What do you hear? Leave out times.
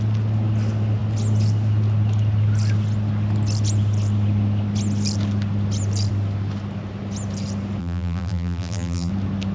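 Australian magpies foraging in loose straw: irregular short, crisp rustles and pecks as their bills probe and snatch roaches, over a steady low hum.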